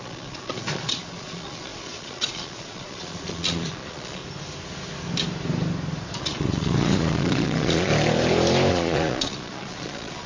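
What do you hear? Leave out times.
A metal spatula clanks against a steel wok several times as noodles are stir-fried, over a low steady rumble.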